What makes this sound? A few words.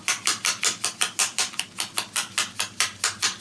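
ink pad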